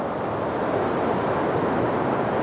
Palaha Sea Walk, Makefu, Niue - Palaha Atmos
June 2012